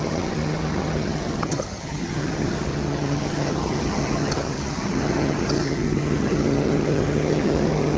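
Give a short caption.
Steady rushing of a creek's small waterfall and rapids.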